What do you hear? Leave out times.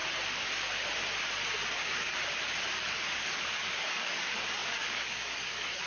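Waterfall pouring down tiered rock ledges.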